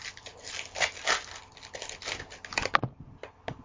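Plastic wrapper of a baseball card pack crinkling as it is torn open and handled, stopping about three seconds in, followed by a couple of light clicks.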